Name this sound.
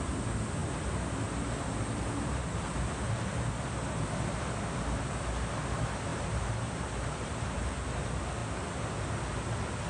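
rushing water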